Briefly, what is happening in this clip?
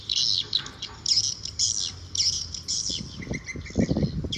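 Small birds chirping and twittering on and on, with several short low rumbles of wind buffeting the microphone.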